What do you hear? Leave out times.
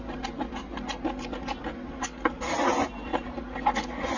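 Close-up eating sounds.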